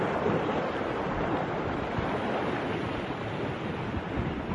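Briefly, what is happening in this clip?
Sea waves washing against rocks at the water's edge, with wind rumbling on the microphone.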